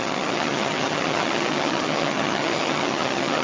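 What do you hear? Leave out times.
Water rushing steadily through a mill race and waterwheel.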